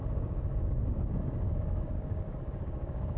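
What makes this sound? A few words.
motorcycle engine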